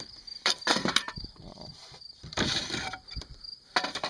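Insects chirping steadily in the background, with several sharp knocks and thumps from someone moving about on the boat's deck and handling its fittings.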